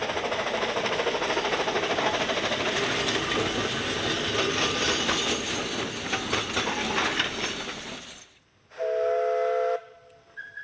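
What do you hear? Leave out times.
Narrow-gauge steam locomotive.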